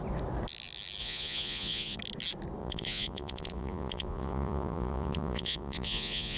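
Fly reel's ratchet ticking rapidly in runs with brief breaks as a hooked carp takes line off it.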